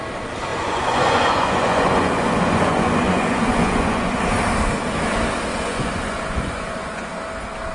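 Tokyu Tamagawa Line electric commuter train passing close by, its noise swelling about half a second in, loudest for several seconds, then easing off. The level crossing's warning bell rings steadily underneath and stops near the end.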